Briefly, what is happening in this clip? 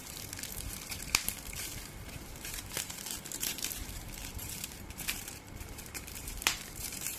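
Bubble wrap and plastic film crinkling and crackling as they are handled and pulled off a bottle.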